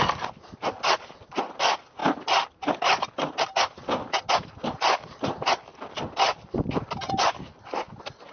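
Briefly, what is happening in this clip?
A steel shovel scraping over a concrete base and scooping broken tile and screed rubble.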